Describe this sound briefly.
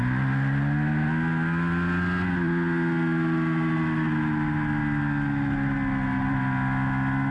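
A 2019 Ducati Panigale V4's V4 engine heard from on the bike at racing speed. It revs up hard under acceleration.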